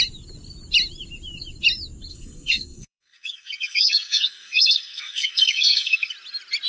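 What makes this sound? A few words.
duck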